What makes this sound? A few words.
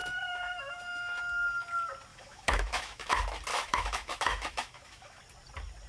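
rooster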